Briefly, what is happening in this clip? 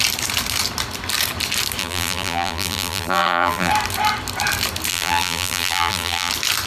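Clear plastic packaging bag crinkling as small notepads are handled and taken out.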